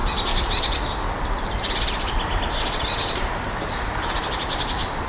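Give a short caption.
Outdoor ambience.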